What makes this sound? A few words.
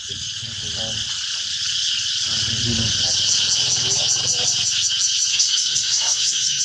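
insects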